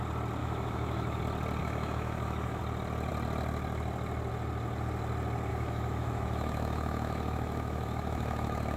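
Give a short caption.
Swaraj 744 FE tractor's three-cylinder diesel running steadily under load at about 1600 rpm, powering a threshing machine through its PTO as crop is fed in, with the thresher running alongside.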